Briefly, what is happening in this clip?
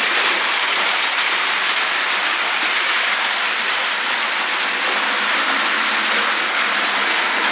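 Model train running on layout track: a steady whirring run with light, rapid clicking of the wheels over the rail joints, slowly getting quieter as it moves off.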